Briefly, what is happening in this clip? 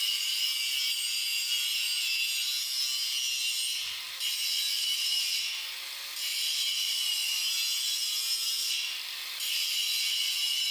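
Electric angle grinder's abrasive disc grinding a rusty steel frame.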